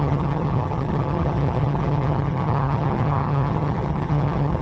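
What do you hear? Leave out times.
Car driving steadily: even engine and tyre noise heard from inside the cabin.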